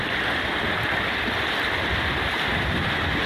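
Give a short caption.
Rushing white water of a fast river heard from a tube raft riding the rapids, a steady roar that grows louder as the raft moves into rougher water.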